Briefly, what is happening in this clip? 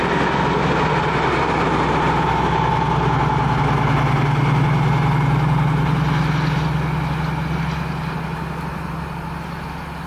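Class 218 diesel-hydraulic locomotive and its coaches passing at speed.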